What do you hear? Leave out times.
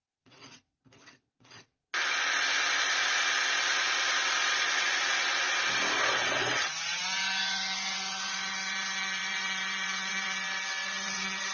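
Short scraping strokes of a putty knife spreading on toast.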